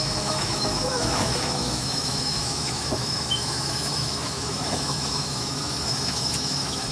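A thin stream of water trickling from a kitchen faucet into a stainless steel sink, over a steady faint high whine.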